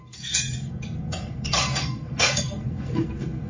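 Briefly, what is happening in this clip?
Steel and iron gym hardware clanking and clinking as a 45 lb iron weight plate, a steel loading pin and a carabiner are put together for a hub lift. There are several separate metal strikes.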